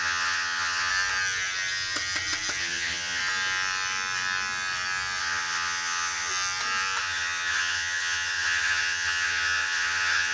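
Braun MGK3220 cordless trimmer running steadily with a buzzing hum as it cuts short scalp hair through a number 1 guard. A few brief clicks come about two seconds in.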